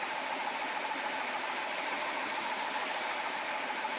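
GX CS4 portable high-pressure PCP air compressor running steadily, an even hiss with a steady mid-pitched hum. It is pressurising the hose and inline filter, building up to the 150 bar already in the rifle's bottle before air starts flowing into it.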